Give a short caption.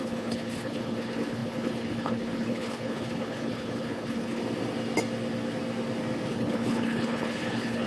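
A steady machine hum with two low steady tones under a hiss, broken by a few sharp single clicks.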